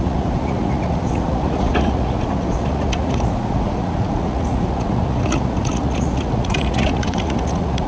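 Sharp, irregular clicks of an American goldfinch's bill picking at and cracking seeds in a wooden log feeder close to the microphone, with a quick cluster of them about six and a half seconds in. A steady low outdoor rush runs underneath.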